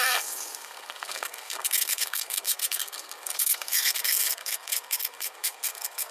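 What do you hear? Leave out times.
A flat shovel scraping and scooping dirt and grass clippings off a concrete sidewalk edge, in short irregular strokes.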